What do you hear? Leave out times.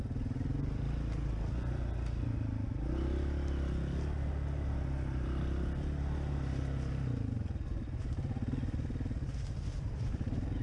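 Honda CRF230F dirt bike's single-cylinder four-stroke engine running as it is ridden over rough trail, its pitch rising and falling with the throttle.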